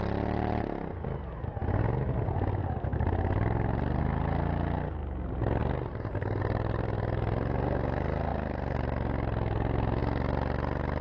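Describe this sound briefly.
Turbocharged 26 hp Briggs & Stratton 724cc V-twin lawn mower engine running hard, its revs rising and falling repeatedly, with several short drops in between.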